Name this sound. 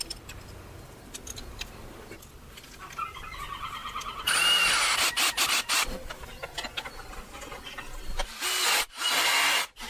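power tool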